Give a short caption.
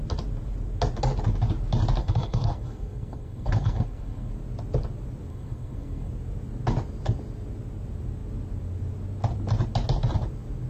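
Typing on a computer keyboard in short bursts of keystrokes with pauses between.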